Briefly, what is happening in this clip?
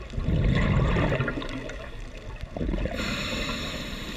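Scuba diver breathing through an open-circuit regulator underwater.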